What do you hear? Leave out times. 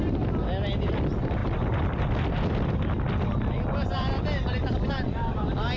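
Outrigger boat's engine running steadily under wind buffeting the microphone, with passengers' voices and laughter over it.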